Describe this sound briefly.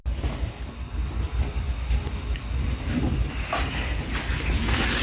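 Insects chirping steadily, a high pulsing trill.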